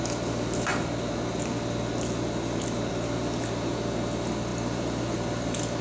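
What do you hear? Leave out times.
Steady hum and hiss of a very noisy room air conditioner, with a few faint clicks and crinkles as a small plastic food packet is handled.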